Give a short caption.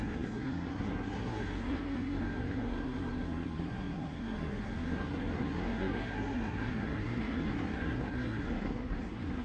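Bajaj Pulsar NS200's single-cylinder engine pulling hard uphill, heard from the rider's seat. The revs rise and fall with throttle and gear changes.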